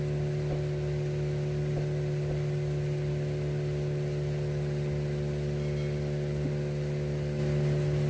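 A small boat's engine running steadily as the boat moves along the water, a constant drone that gets a little louder about seven and a half seconds in.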